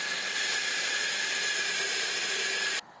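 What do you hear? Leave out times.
Jet engine running steadily.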